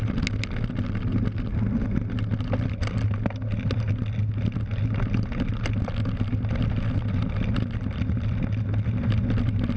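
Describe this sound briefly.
Steady low rumble of wind and rolling vibration picked up by a GoPro mounted on a cyclocross bike riding over grass and dirt, with a few sharp knocks as the bike hits bumps.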